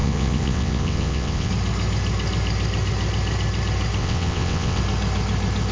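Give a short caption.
2001 Chevrolet Camaro SS's LS1 V8, fitted with long-tube headers, an off-road Y-pipe and an SLP Loudmouth exhaust, idling steadily.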